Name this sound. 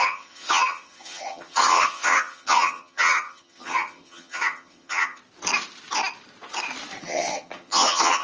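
baby cough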